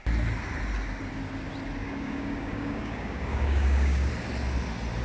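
Wind buffeting the microphone in a steady low rumble that cuts in abruptly just after the start and swells briefly near the middle, with street traffic behind it.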